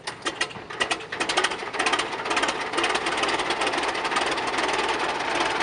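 Caterpillar Thirty crawler tractor's four-cylinder gasoline engine catching after hand-cranking. A few uneven firings in the first second or so quicken, and from about two seconds in it runs steadily with a fast, even exhaust beat.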